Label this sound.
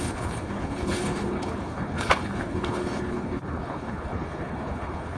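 fishing reel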